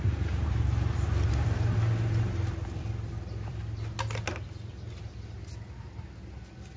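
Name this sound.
speaker parts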